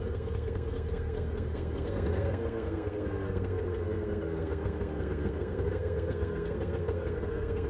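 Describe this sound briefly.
Mercury 25 hp two-stroke outboard running warm on flush muffs, shifted into gear so the propeller spins and splashes water.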